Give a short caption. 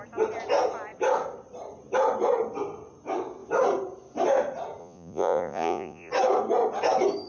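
Several kennel dogs barking almost without pause, the barks overlapping, in a hard-walled concrete-block kennel room.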